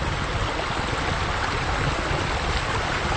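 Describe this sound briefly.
Steady rush of running water, an even splashing noise with no breaks.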